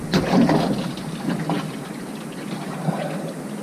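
Water splashing and trickling: a bream dropped back into the water about a third of a second in, followed by a second of splashing and faint dripping.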